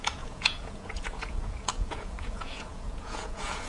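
Close-miked eating: wet chewing clicks and smacks, then near the end a longer rasping slurp as a mouthful of shredded, noodle-like strands is sucked in.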